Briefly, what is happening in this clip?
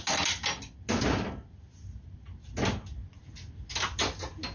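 Metal tools and brake parts being handled in a workshop: irregular clicks, knocks and scrapes.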